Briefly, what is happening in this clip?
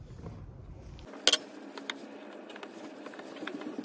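Cookie dough being mixed by hand in a glass bowl.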